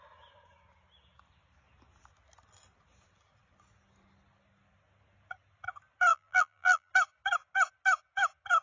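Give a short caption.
Wild turkey gobbling faintly in the distance.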